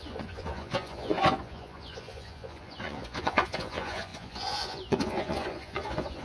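Chickens clucking and other birds calling, in short separate calls, with small clicks and tearing of banana peels being cut with a knife and stripped by hand.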